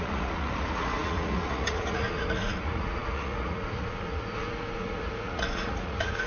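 A steel spoon scrapes and scoops damp, crumbly ragi flour in a stainless steel bowl and tips it into a stainless steel puttu maker tube. A few light clinks of spoon on metal come about two seconds in and several more near the end.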